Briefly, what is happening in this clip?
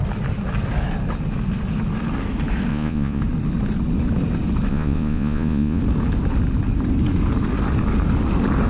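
Steady rush of wind and trail rumble on a rider-mounted camera while riding a trail, with scattered brief knocks.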